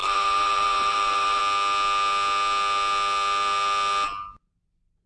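A loud, steady, buzzer-like tone held unchanged for about four seconds. It starts abruptly just under half a second in and cuts off quickly with a short fade near the end.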